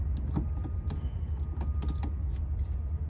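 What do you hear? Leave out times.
A ring of try-out keys for a GM 10-cut laser lock jangling and clicking as they are switched and tried one by one in a car door lock, over a steady low rumble.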